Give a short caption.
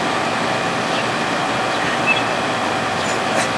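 A steady machine-like hum throughout.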